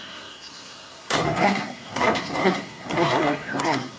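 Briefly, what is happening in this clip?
Toyota Landcruiser turbo diesel engine being cranked by its starter on a flat battery.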